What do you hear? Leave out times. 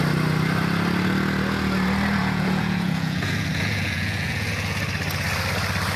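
Quad ATV engines running as the machines ride through a shallow stream, with water splashing from the wheels.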